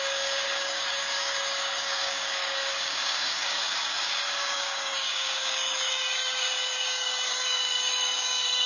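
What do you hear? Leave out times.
Makita 3709 530-watt trim router running at speed, its bit cutting a circular groove through a thin sheet on a circle-cutting guide: a steady high whine with cutting noise.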